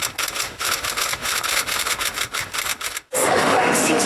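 Rapid typing on keys, a quick irregular run of sharp clicks several times a second for about three seconds. It stops abruptly and gives way to a woman speaking in a room.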